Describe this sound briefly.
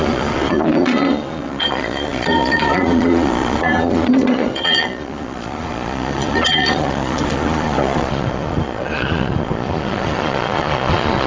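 Metal clanking and clinking.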